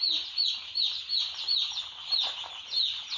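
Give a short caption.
A pen of day-old chicks peeping all together in a dense high chorus.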